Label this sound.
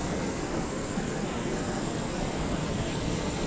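waterfall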